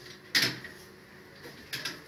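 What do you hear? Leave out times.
Scattered clicks and knocks of hard objects being handled.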